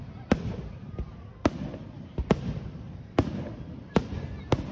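Aerial firework shells bursting in quick succession: about eight sharp bangs in five seconds, each followed by a rumbling echo.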